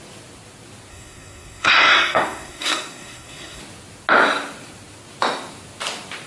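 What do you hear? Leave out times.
Ceramic dinner plates knocking against the kitchen counter and each other as plates of buckwheat are set down, in seven sharp clunks with short ringing tails, the first the loudest.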